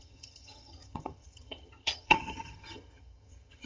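Clinks and knocks of a metal wire-mesh skimmer on a kadhai and a plate as freshly fried mathri are lifted out of the oil and set down, the loudest knock about two seconds in.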